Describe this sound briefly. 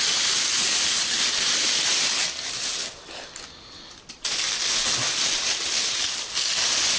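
Thin clear plastic bag crinkling and rustling as a pair of sneakers is pulled out of it. It comes in bursts.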